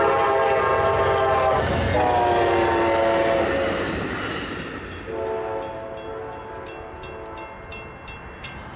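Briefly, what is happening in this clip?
GE Genesis diesel passenger locomotive's multi-chime air horn sounding for a grade crossing.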